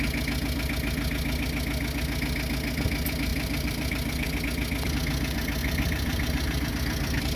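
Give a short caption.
Tata Ace Gold mini-truck engine being started remotely: the starter cranks briefly.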